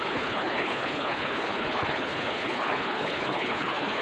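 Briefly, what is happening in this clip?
River rapids rushing and splashing over boulders: a steady, unbroken rush of water.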